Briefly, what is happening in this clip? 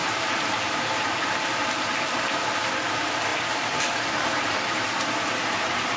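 Steady kitchen noise.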